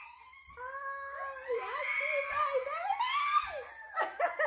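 A woman's long, high-pitched emotional squeal, wavering up and down for about three seconds, breaking into laughter near the end.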